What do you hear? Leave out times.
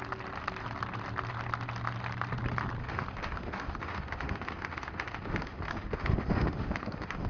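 Crowd applauding.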